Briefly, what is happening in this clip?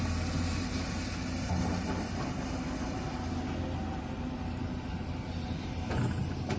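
Hyundai HX210S hydraulic excavator's diesel engine running steadily, a constant low drone.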